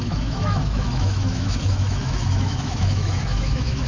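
Busy outdoor ambience: a steady low rumble with faint voices of people in the background.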